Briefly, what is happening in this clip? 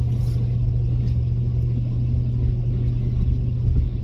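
Steady low drone of a vehicle's engine and road rumble heard from inside the cab, an even hum that holds the same pitch throughout.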